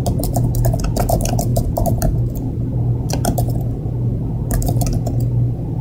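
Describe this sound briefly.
Typing on a computer keyboard: irregular runs of faint keystroke clicks, with a steady low hum underneath.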